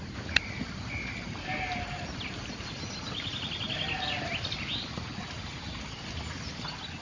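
Soay sheep bleating, two short calls a couple of seconds apart, as the flock runs. A single sharp click sounds about half a second in.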